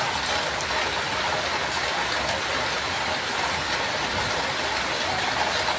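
Steady, even hiss of outdoor background noise with no distinct sounds standing out.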